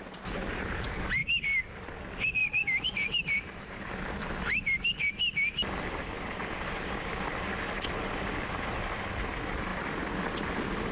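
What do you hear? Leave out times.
Mountain bike rolling over a gravel track: a steady rushing noise of tyres on gravel and wind on the microphone.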